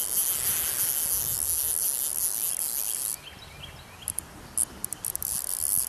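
Outdoor river ambience: a low, uneven rumble under a steady high hiss. The hiss drops away about halfway through, and scattered faint ticks follow.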